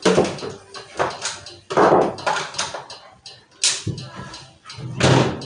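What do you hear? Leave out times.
Kitchen cupboard door being opened and shut, with items handled inside.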